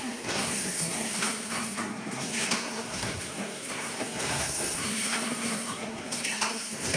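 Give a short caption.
A row of JBZ-500E hydraulic paper plate machines running in production: dense rapid clicking and metallic clatter over a steady hiss.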